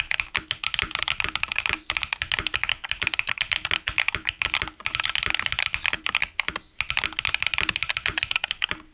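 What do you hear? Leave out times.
Fast typing on a gasket-mounted Freebird 60 mechanical keyboard with MMD Cream linear POM switches, an FR4 plate, ABS keycaps, a tape mod and polyfill. The keystrokes come in quick streams of clicks, broken by short pauses.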